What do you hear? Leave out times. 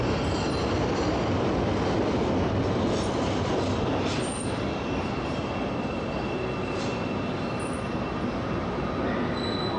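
CTA rapid transit train running on the rails: a steady rumble of wheels on track, with thin high wheel squeals coming and going and a few sharp clicks.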